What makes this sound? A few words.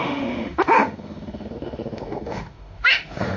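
pet animal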